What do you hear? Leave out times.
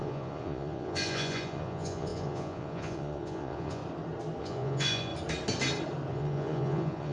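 A blacksmith's forge running with a steady low hum while the steel is taken for another heat.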